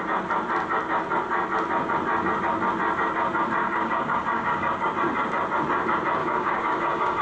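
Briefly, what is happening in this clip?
Steam-locomotive chuffing from an H0 model steam locomotive as it pulls its train.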